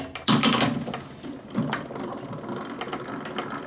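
Metal clinks of a chuck key against a lathe chuck in the first second, then a rattling, ratchet-like turning as the chuck's jaws are run in to clamp a skateboard wheel.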